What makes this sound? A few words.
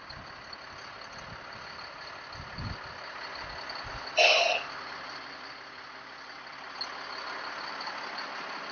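air brake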